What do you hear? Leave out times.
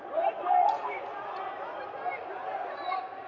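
Many voices of players and spectators chatting in a gymnasium, with dodgeballs now and then bouncing on the hardwood court.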